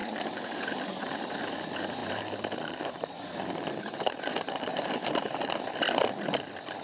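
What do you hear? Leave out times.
Battery-powered Plarail toy train (Thomas the Tank Engine) running on plastic track: a steady whirring from its motor and gears, with frequent clicks as the wheels cross the track joints.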